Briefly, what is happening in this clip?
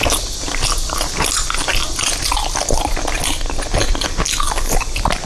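Close-miked chewing and biting of soft, sticky glutinous-rice cakes, with many quick wet mouth clicks and smacks over a steady high hiss.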